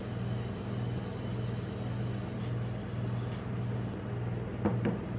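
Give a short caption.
Steady low hum from the refrigeration compressor of a rolled-ice-cream cold-plate machine, pulsing gently.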